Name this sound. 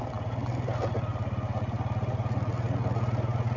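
motorcycle engine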